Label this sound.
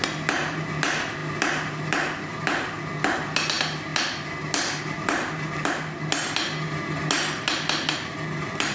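hammer and anvil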